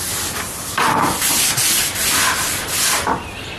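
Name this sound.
rag on wood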